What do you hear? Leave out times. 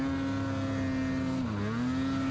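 Snowmobile engine running under load through deep powder, held at a steady pitch for long stretches and revving up and down several times as the throttle is blipped.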